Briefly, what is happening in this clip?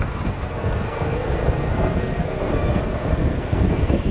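Heavy wind buffeting on the microphone of a moving motorcycle, with the engine running underneath.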